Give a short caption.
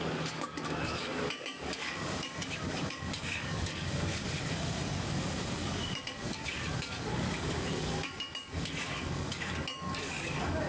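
Chopped egg and onion frying with a steady sizzle on a large flat griddle, while a long metal spatula stirs and chops it, its blade clacking sharply against the griddle at irregular moments.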